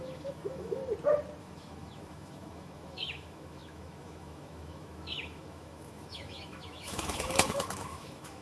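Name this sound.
birds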